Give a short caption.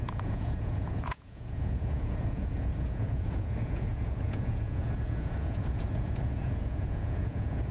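Steady low rumble of a passenger train running at speed, heard from inside the carriage.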